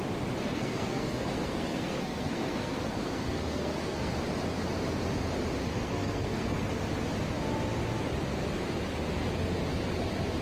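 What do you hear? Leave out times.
Steady wash of surf breaking on a sandy beach, a continuous even hiss of waves with no break.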